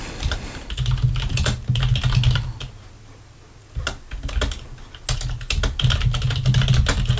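Typing on a computer keyboard: a quick run of keystrokes, a pause of about a second, then more keystrokes.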